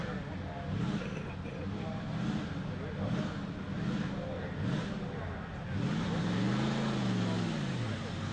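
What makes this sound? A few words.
race car engine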